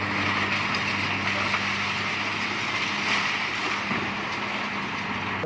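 Diesel engine of a demolition excavator running steadily, a constant low hum under a wide rushing noise as its grab works in the rubble. The sound cuts in suddenly at the start and stops just before the end.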